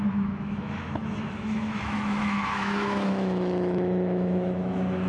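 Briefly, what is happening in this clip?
Several Jaguar race cars running at racing speed, their engine notes rising and falling through gear changes as they pass, one after another and overlapping.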